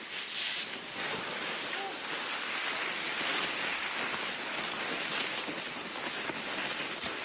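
Skis skidding and scraping over firm, chopped-up snow as the skiers make short turns down a steep run, a steady hiss that swells and eases with the turns, mixed with wind rushing over the microphone.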